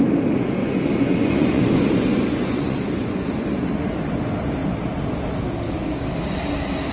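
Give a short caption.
Renfe Series 446 electric commuter train pulling in and slowing to a stop.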